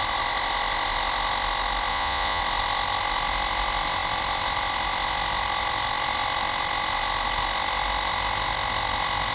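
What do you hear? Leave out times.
Bosch EasyPump cordless mini compressor running steadily as it inflates a bicycle tyre, a constant high-pitched motor whine with no change in pitch.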